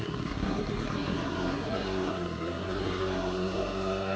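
KTM XC-F 250 dirt bike's single-cylinder four-stroke engine running at low throttle while being ridden, its pitch dipping briefly about half a second in and then picking back up and holding steady.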